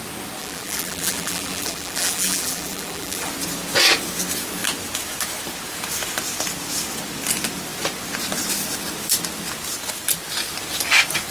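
Stiff paper and adhesive backing sheets being handled and peeled: soft rustling and crinkling, with a louder crinkle about four seconds in and a sharp click a little after nine seconds.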